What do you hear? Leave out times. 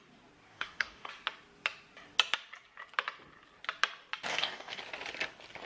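Clinks and knocks of dishes and glassware, scattered irregularly.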